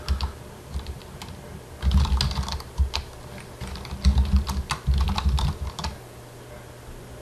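Computer keyboard typing in short bursts of keystrokes, each press with a dull low thud, stopping about six seconds in.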